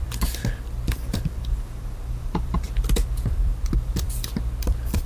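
Computer keyboard keystrokes, a dozen or so light, irregular clicks, as a line of HTML code is duplicated, over a steady low hum.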